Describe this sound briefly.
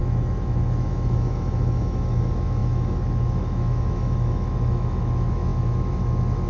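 Outdoor condensing unit of a 3-ton Goodman-built Amana central air conditioner running on utility power, a steady loud hum with a throbbing low drone. The compressor is under its normal running load of about 11 amps.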